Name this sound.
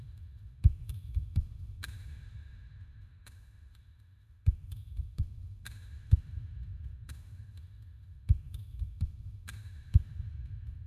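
thumps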